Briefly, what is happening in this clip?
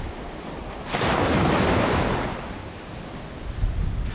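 Small waves breaking and washing up a sandy beach, the surf swelling and ebbing.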